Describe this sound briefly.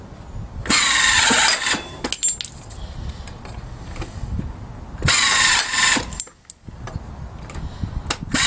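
Blue Piranha hand-lever stone biter snapping chips off the edge of a stone slab.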